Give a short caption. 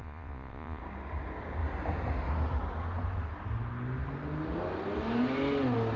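Infiniti Q50 Red Sport's twin-turbo V6, fitted with a Helmholtz exhaust, accelerating hard past at full throttle.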